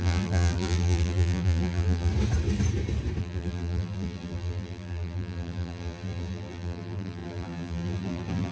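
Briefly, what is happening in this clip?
Freight train of crude-oil tank cars rolling past: a steady low rumble of the wheels and cars.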